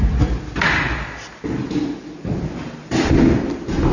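Footsteps on bare wooden floorboards: a few soft thumps and taps, the loudest about three seconds in.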